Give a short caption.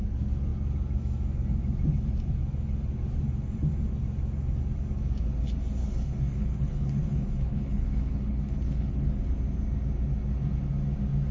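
2021 GMC Sierra X31 pickup driving through deep sand: a steady low engine and drivetrain rumble, broken by a few sharp knocks.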